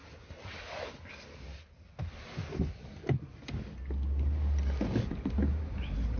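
Handling noise from a handheld phone camera being moved around a car's rear cabin: rustling, two sharp knocks about two and a half seconds in, then a deep rumble lasting a few seconds.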